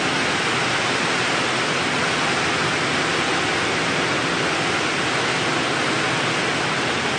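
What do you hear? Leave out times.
Steady, even machinery hiss as a large cloth batching machine runs, winding glass-fibre fabric onto a big roll, with no distinct motor tone or rhythm.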